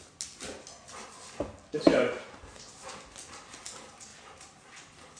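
Footsteps and a Labrador's claws clicking on a tiled floor as the dog walks at heel, with a sharp knock about one and a half seconds in and a brief louder sound just after.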